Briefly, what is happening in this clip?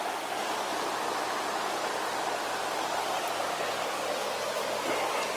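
Steady rushing of a shallow, rocky river.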